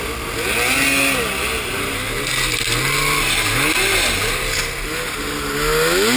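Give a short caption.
Snowmobile engine under a rider's throttle, its pitch rising and falling again and again as it is revved and eased off.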